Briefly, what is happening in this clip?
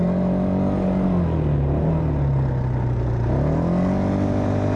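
ATV engine running beneath the rider while riding a dirt trail, its revs rising and settling back several times with the throttle.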